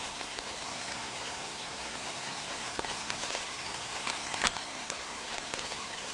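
Steady hiss and crackle of an old film soundtrack, with a few faint clicks, the loudest a little under four and a half seconds in.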